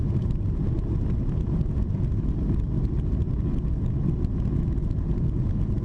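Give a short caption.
Boeing 777-300ER on its takeoff roll, heard from the cabin: the GE90-115B engines at takeoff thrust and the wheels rolling on the runway as the jet accelerates. It is a steady low rumble with a faint whine above it.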